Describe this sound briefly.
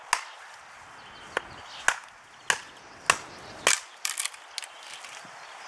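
Knivsmed Strømeng leuku, a large Sami knife, chopping into an upright wooden pole.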